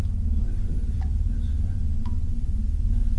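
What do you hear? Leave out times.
A steady low rumble.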